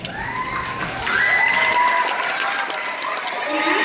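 A group of children cheering and shouting, with long rising shouts that start just after the opening and again about a second in, over scattered clicks.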